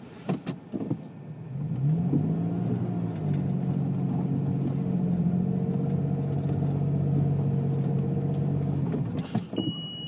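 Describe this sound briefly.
Toyota FJ Cruiser's 4.0-litre V6 engine heard from inside the cabin, pulling through deep snow, its pitch rising and falling several times as the throttle is worked.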